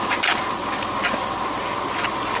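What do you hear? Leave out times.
A few sharp metallic clicks of small hardware and parts being handled at a motorcycle handlebar.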